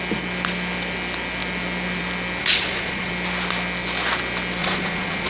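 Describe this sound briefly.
Campfire crackling: scattered sharp pops and clicks at irregular intervals.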